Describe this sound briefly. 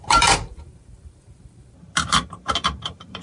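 Lemon halves being twisted and squeezed by hand on a plastic citrus juicer: squishing and juice dripping, broken by several sharp plastic knocks and clatters.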